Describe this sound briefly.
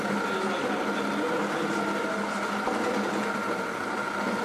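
A small electric motor running steadily with an even hum and whine, such as a mixer working a batch of gelato.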